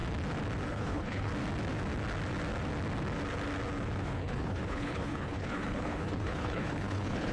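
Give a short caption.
Brushless electric motor and propeller of an RC plane running steadily in flight. The sound is heard from a camera mounted on the plane, with loud wind rushing over the microphone.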